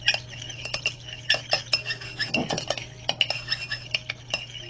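A stirrer clinking against the sides of a glass beaker while polysorbate 20 and distilled water are mixed together. Many quick, irregular clicks, several a second, each with a short ringing glass tone.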